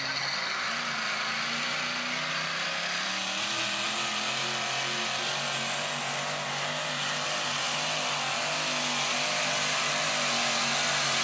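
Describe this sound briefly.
Supercharged, open-header engine of a modified pulling tractor running at high revs under load down the track.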